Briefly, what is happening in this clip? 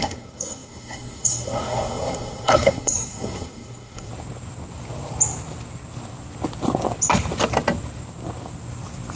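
Sharp wooden knocks and clatter of split kindling being handled and set on a woodpile, with three louder knocks among smaller clicks and a short scrape.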